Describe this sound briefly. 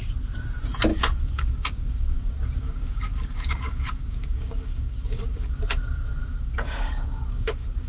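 Light clicks and short scratchy rustles of cards and paper being handled at a table, over a steady low hum.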